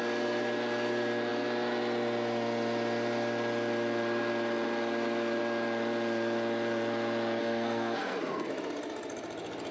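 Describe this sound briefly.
Handheld leaf blower running at full throttle with a steady whine.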